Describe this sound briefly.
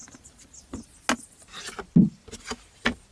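Workshop tool sounds cut together.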